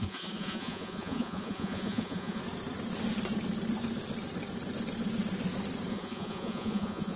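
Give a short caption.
Boat motor running steadily at slow trolling speed, a low even hum.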